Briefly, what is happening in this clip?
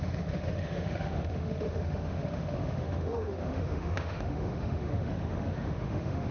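Engines of classic cars running steadily and low-pitched as they drive slowly past.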